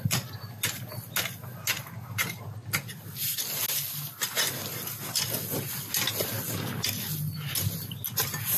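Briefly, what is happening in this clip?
Garden hoe working the soil of a raised bed.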